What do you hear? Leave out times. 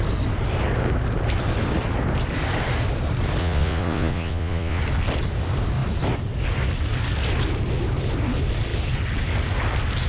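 Heavy wind buffeting on the camera microphone while riding down a ski slope at speed: a loud, steady, deep rumble with a rough hiss of air and snow over it.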